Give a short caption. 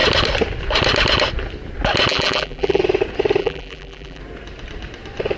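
Airsoft rifle firing rapid full-auto bursts.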